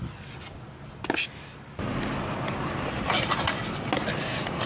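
Stunt scooter on skatepark concrete: wheels rolling with a steady noise from about two seconds in, and a few sharp clacks of the scooter hitting the ground near the end.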